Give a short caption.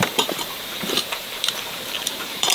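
Large glass jars of fruit compote knocking as they are set down on a wooden table.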